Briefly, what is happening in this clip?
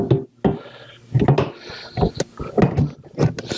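Hard saddlebag of a Harley-Davidson Dyna Switchback being fitted onto its quick-release mount and latched: a string of sharp knocks, clicks and clunks.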